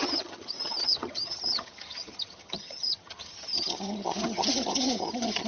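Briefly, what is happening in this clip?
Domestic tumbler pigeons in a loft. Short high chirps repeat throughout.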